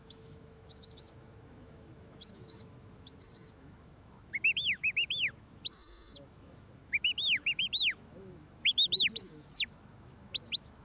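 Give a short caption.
Sheepdog handler's whistle commands to a working Border Collie driving sheep: a series of high, sharp whistled phrases, some sliding up and down in arches, some held on one note.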